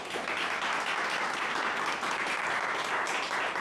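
A small audience applauding: many hands clapping together, steady throughout.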